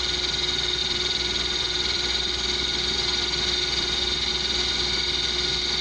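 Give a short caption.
Metal lathe running under power while its cutting tool takes a steady turning cut on a large round metal part held in the chuck.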